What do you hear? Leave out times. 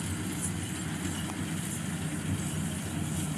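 Kubota DC-105X combine harvester's diesel engine running steadily under load as the machine cuts lodged rice lying in water.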